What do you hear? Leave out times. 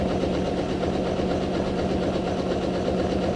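Janome sewing machine running steadily as it stitches an automatic one-step buttonhole with the buttonhole foot.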